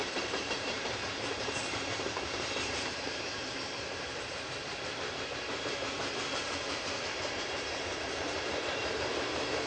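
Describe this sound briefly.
Freight train cars rolling past with a steady rumble, their wheels clicking over the rail joints.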